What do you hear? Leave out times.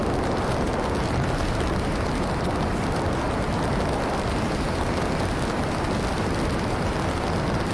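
Motorcycle riding on a sand track, its engine running under a loud rush of wind on the microphone.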